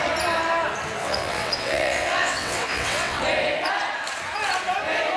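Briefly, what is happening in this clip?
A basketball dribbled and bouncing on a hardwood gym floor during live play, with many voices calling and shouting, echoing in a large sports hall.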